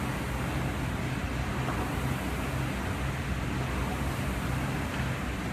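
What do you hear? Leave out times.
Air-resistance rowing machine in hard use.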